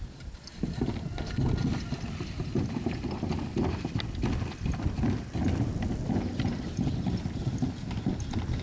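Irregular thuds and rumbling from a large wheeled plastic trash can being tipped and rolled across packed dirt, mixed with the footfalls of a bison moving around it. The sounds start about half a second in.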